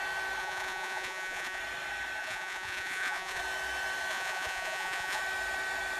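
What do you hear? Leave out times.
Hot-air curl dryer running steadily while blow-drying hair: a constant whine over a rush of air.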